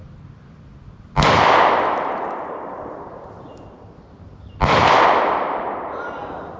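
Two handgun shots about three and a half seconds apart, each followed by a long echo rolling off through the woods and fading over about two seconds.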